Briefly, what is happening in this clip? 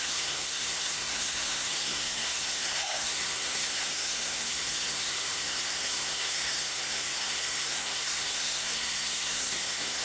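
A steam locomotive letting off steam in a steady hiss from low down around its cylinders, with no exhaust beats.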